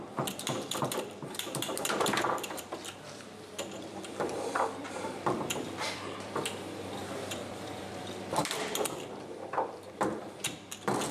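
Foosball being played on a Tecball table: the hard ball cracking against the plastic player figures and the table walls, and the steel rods clacking and sliding in their bearings, in irregular sharp knocks and rattles.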